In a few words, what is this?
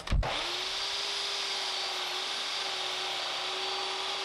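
table saw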